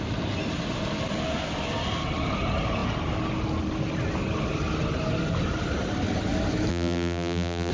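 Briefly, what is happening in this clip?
Translohr rubber-tyred trams passing on a wet street: the traction motors whine in tones that rise and fall as one tram goes by and another draws near, over a steady hiss of tyres and traffic.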